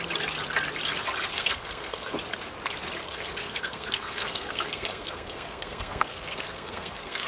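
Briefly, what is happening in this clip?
Water trickling and splashing as fish are washed and gutted by hand in a metal tray.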